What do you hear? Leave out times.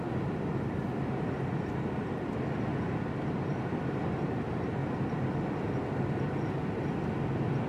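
Steady drone of an HGV truck's diesel engine with road and tyre noise, heard inside the cab while driving at a constant pace.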